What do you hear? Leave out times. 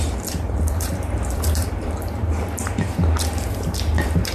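Close-miked chewing and lip smacks of a person eating rice and curry by hand, with wet squishing of fingers mixing rice on a plate. The sound is many short, irregular clicks over a steady low hum.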